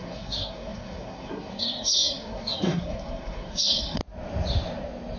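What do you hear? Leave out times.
Birds chirping: many short, high chirps in quick succession throughout, over a steady low hum.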